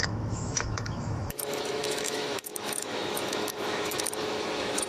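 Irregular light metallic clicks and clinks of a hand wrench working the nuts that clamp the carburetor to the intake manifold on a Yamaha Warrior 350 quad as they are snugged down.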